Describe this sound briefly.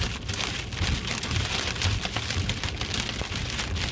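Hail and heavy rain pelting a vehicle: a loud, dense, steady clatter of countless small hits.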